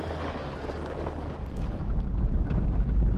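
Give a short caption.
Off-road trucks, a lifted Toyota 4Runner among them, driving past one after another on a dirt trail: engines running and tyres on the dirt, building as the lead truck passes close.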